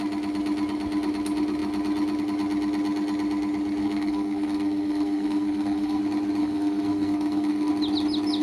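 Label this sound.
chick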